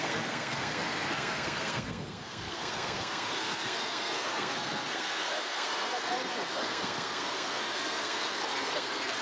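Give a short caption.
Steady rushing of river water spilling over a low weir and shallow rapids.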